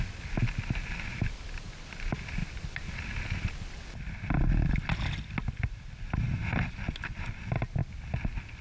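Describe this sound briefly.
Water splashing and sloshing right beside a float tube as hands work in the water, with many irregular sharp clicks and knocks.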